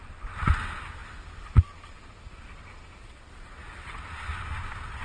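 Skis running through deep powder snow: a swishing hiss that swells about half a second in and again near the end, over a steady low rumble. Two sharp knocks about a second apart stand out as the loudest sounds.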